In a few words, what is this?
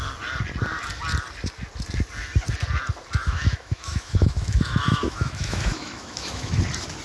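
goose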